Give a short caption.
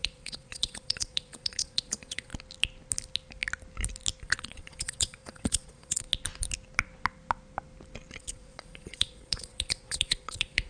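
Close-miked ASMR mouth sounds: a dense, irregular run of quick wet clicks and smacks, over a faint steady hum.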